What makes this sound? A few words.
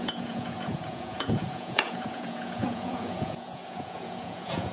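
metal tapping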